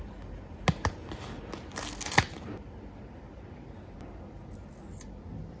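A sticker peeled off its paper backing sheet and pressed onto a small plastic toy spatula. Two light taps come about a second in, then a short peeling rustle around two seconds in that ends in a sharper tap, then faint handling.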